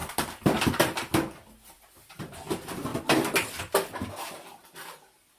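Rottweiler carrying a red plastic dustpan by its handle in its mouth, the dustpan clattering and knocking in two bursts of rapid knocks, a second or so apart, that fade out near the end.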